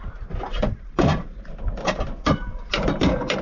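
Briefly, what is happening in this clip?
A series of sharp knocks and clicks.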